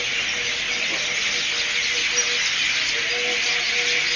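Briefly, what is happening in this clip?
A dense, continuous chorus of many birds chirping and chattering together, with a faint steady tone underneath that drops out now and then.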